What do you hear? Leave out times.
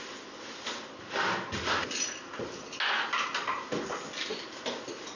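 Front door being handled: metal clinks and clacks of keys, lock and handle.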